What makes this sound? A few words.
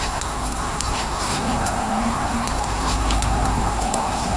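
knitting needles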